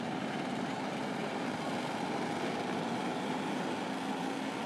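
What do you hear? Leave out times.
Several 125cc mini sprint car engines and an ATV engine running at once at low speed, a loud steady mixed engine drone with no single car standing out.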